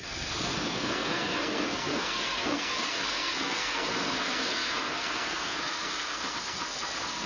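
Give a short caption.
Pressure washer jet spraying water onto a car body.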